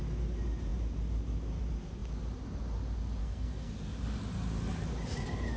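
Steady low rumble of background noise, loudest in the deep bass. A faint high thin tone comes briefly near the start and again near the end.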